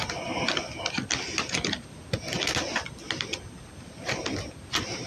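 Scissors cutting up a plastic benefits card: several faint bursts of snipping crunches and blade clicks, about a second apart.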